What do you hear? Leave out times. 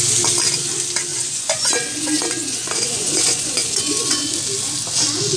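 Chopped jackfruit sizzling in hot ghee in a steel pan, stirred with a metal ladle that clicks and scrapes against the pan.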